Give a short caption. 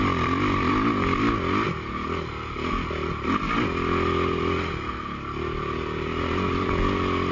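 Honda TRX450R quad's single-cylinder four-stroke engine under race load, its revs climbing and falling again and again as the rider accelerates, backs off and shifts.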